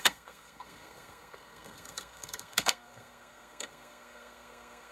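A 3.5-inch floppy disk clicks into a Compaq laptop's floppy drive, followed about two seconds later by a quick run of keystrokes on the laptop keyboard as a DOS command is typed. About three seconds in, the floppy drive starts running with a steady hum and a single head click as it reads the disk.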